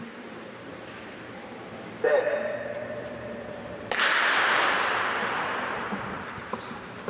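A starter's call over the stadium loudspeakers, then a starting gun fired about two seconds later, a single sharp crack whose echo rings out across the stadium and fades slowly as a wheelchair race starts.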